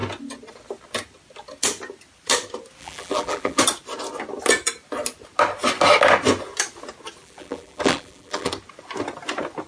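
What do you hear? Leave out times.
Irregular clicks, taps and rattles of hard plastic and metal as a diecast model's black plastic display base is handled and its wire twist ties are undone with a hand tool.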